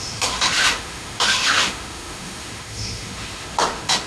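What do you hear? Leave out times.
Stir-fried noodles with cauliflower sizzling in a wok as a spatula stirs and scrapes against the pan.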